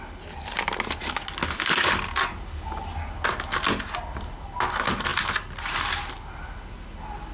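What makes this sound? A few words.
plastic tray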